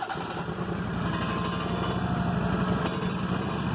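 Kohler Command PRO 26.5 hp EFI V-twin engine running. It grows a little louder over the first second, then runs steadily.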